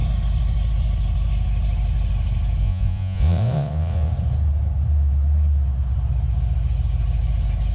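Corvette C6 V8 idling steadily, heard from inside the cabin, with its exhaust valves switched to the open, louder mode. About three seconds in, the throttle is blipped once, the revs rising briefly and settling back to idle.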